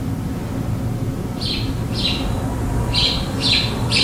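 Four short, high bird-like chirps, each dropping in pitch, coming in two pairs, the first about one and a half seconds in and the second about three seconds in. They are faint, and they come from the soundtrack of the video being screened.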